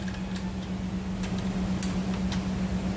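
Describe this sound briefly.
A steady low electric hum, with a few sharp clicks and taps scattered through it.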